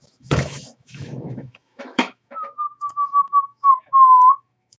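A person whistling a short run of quick notes that step slightly downward and end on one longer held note, after a couple of brief rustling noises.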